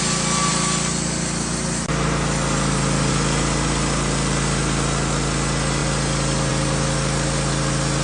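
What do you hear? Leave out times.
Wood-Mizer LT15 portable band sawmill running steadily, its band blade cutting through a cedar log.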